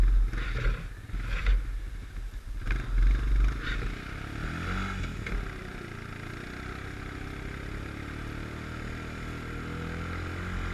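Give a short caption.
2013 Honda Recon ATV's single-cylinder engine running steadily as it rides along.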